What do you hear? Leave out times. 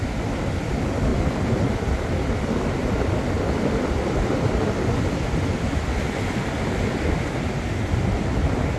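Ocean surf breaking and washing up over the shallows in a steady rush, with wind rumbling on the microphone.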